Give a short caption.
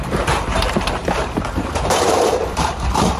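Plastic beer crates full of glass bottles being carried and set down on asphalt.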